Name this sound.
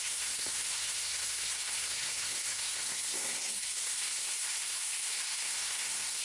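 frying food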